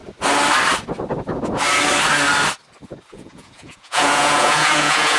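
Black+Decker electric orbital sheet sander running on wood with a steady motor hum, heard in several separate stretches that start and stop abruptly, with quiet gaps in between.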